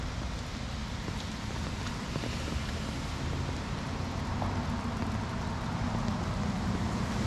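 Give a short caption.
Rain falling steadily on a city street while cars pass on the wet road.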